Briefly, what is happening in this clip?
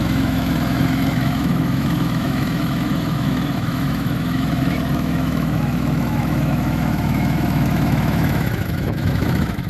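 Quad bike engine running steadily as it is ridden across sand.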